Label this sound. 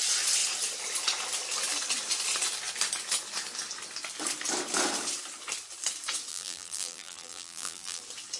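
frying egg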